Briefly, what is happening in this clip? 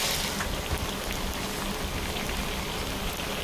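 Sausage buns sizzling and crackling as they roast.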